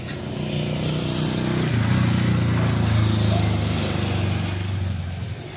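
An engine passes by: its low running note swells over the first two seconds, is loudest around the middle, and fades away near the end.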